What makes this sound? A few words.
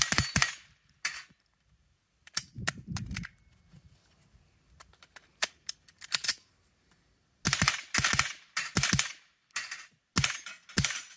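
rifle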